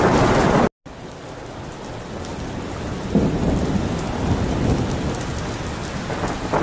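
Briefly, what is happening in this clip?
A run of nature recordings joined by abrupt cuts.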